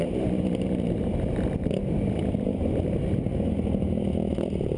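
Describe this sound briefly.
Big-bore-kitted Honda CRF150RB four-stroke single-cylinder motocross engine, ridden hard and revving up and falling back again and again, heard from the rider's helmet.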